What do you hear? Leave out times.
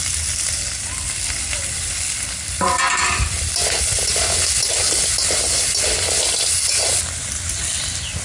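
Spiced paste and crab pieces sizzling in oil in a large metal kadai, with a metal spatula stirring and scraping against the pan.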